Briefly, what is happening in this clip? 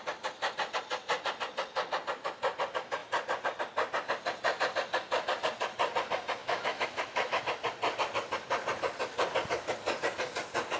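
BR Standard Class 5MT 4-6-0 steam locomotive No. 73096 working a train with a rapid, even beat of exhaust chuffs and hissing steam. It grows louder as it approaches.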